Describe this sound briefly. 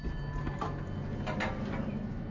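A chime's tones die away.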